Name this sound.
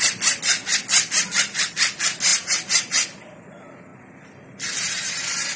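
robot motor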